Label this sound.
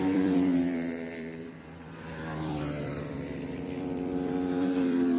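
motorcycle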